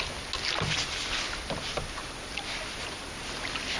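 A few light knocks and handling noises in the first second, then a faint steady hiss, as a fish is netted over the side of a small boat.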